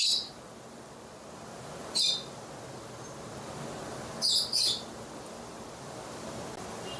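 A blended banana and oat milkshake poured from a blender jar over ice cubes into glasses: a faint steady pour, broken by three short, high chirp-like sounds near the start, in the middle and about two-thirds through.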